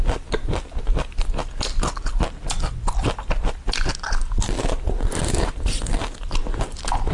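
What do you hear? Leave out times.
Close-miked biting and chewing of hard, frozen purple ice sticks: a fast, continuous run of crisp crunches.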